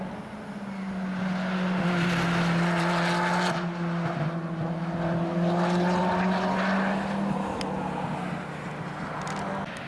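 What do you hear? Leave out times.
Ferrari 458 Challenge race cars' 4.5-litre flat-plane V8 running at high revs on track, in several passes with the engine note rising and falling through gear changes.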